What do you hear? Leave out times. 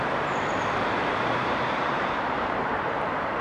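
Steady city street traffic noise.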